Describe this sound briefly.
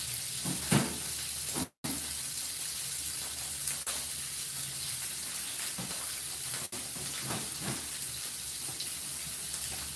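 Red spice paste sizzling as it fries in oil in a metal wok, with a steady hiss.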